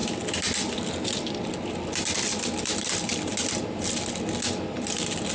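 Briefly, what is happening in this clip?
Metal blades of a homemade Freddy Krueger-style claw glove clinking and scraping against each other in quick, irregular clicks as the gloved hand flexes and moves.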